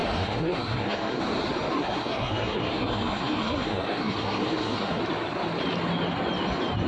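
Steady outdoor background hiss with a few faint, short bird chirps and a couple of soft low thumps.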